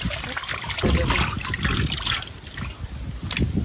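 Hands sloshing and swishing pieces of cut fish in a basin of water, with water trickling and splashing irregularly.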